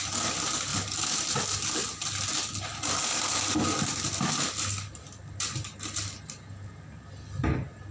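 Rustling and crinkling of plastic food packaging being handled at a table, with a few sharp knocks and clicks, the loudest about four seconds in and another near the end; the rustling dies down after about five seconds.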